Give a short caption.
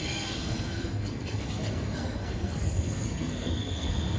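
Double-stack intermodal freight cars rolling past close by: a steady rumble of steel wheels on rail, with thin high-pitched wheel squeals that come and go.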